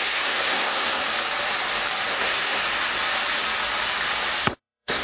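Pork ribs sizzling in a hot stainless steel pan as Shaoxing wine hits it: a steady, loud hiss, strongest at the start, that cuts out for a moment near the end.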